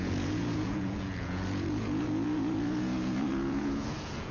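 2022 Kawasaki KX450's single-cylinder four-stroke engine running hard on the throttle during a motocross race, heard from the bike. Its pitch holds high with small rises and falls, then eases off briefly near the end.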